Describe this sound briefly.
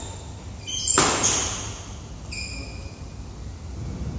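Badminton rally.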